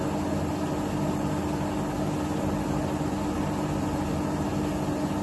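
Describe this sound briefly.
Bosch Serie 6 8 kg front-loading washing machine (WAT28490NL) in a spin-only cycle set to 1400 rpm, its drum spinning at a steady high speed with the load pinned to the drum wall. The motor and drum make a steady hum that holds at one pitch without rising or falling.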